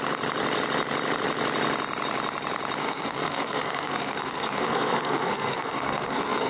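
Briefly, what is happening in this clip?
Miniature six-cylinder boxer (flat-six) model engine running steadily with a fast, even firing beat.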